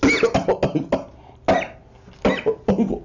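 A man coughing several times in short, loud fits.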